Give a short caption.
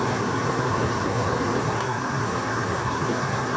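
Car heater blower fan running steadily, a constant rush of air through the dash vents; the fan is a little noisy.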